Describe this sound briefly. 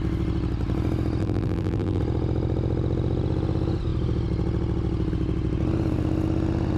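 KTM 1290 R Super Duke's V-twin engine through a LeoVince LV-10 slip-on exhaust.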